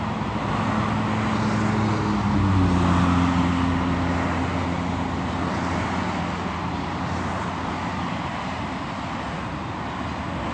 Soundscapes > Urban
Traffic from bridge highway A27 afternoon HZA
iPhone 16 stereo recording of cars passing beneath a bridge/viaduct. Lots of cars, afternoon.
road, traffic, highway, cars